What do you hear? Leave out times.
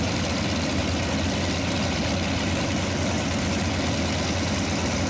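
Several piston aircraft engines idling together while warming up, among them the radial engines of Yakovlev trainers, with propellers turning: a steady, even drone that holds level throughout.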